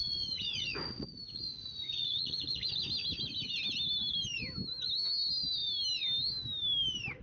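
Many overlapping high whistles, each sliding down in pitch, with a run of quavering, warbling whistles about one and a half to three and a half seconds in. Beneath them is a steady rustling noise, and there are a couple of sharp knocks.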